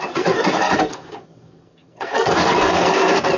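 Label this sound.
sewing machine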